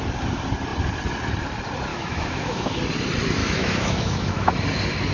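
Outdoor street noise: a steady low rumble of road traffic, with wind on the microphone. A couple of faint clicks come about four seconds in.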